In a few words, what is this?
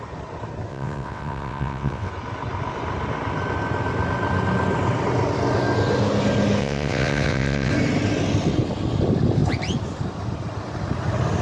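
truck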